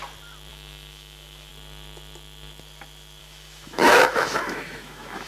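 Steady electrical mains hum on the sound system's microphone feed. About four seconds in there is a loud, brief noisy burst, then smaller rustles.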